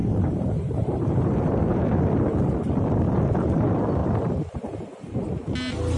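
Wind buffeting the microphone of a moving vehicle: a loud, steady rumble and rush, with engine and road noise mixed in, that dips briefly about five seconds in.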